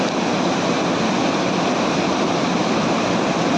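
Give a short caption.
Muddy flash-flood water rushing through a river channel: a steady, loud rush of churning water that shifts slightly in tone a few times.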